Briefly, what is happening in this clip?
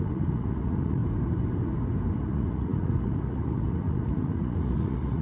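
Steady cabin roar inside a Boeing 737 MAX 8 in flight: airflow and CFM LEAP-1B engine noise, heaviest in the low range, with a faint steady hum above it.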